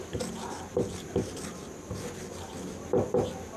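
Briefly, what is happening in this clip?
A marker writing on a whiteboard: about eight irregular, sharp taps and short strokes as letters are written.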